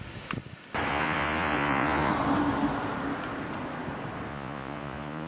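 Motor vehicle on a town street: an engine's steady hum with tyre and road noise. It starts abruptly about half a second in and stays loud.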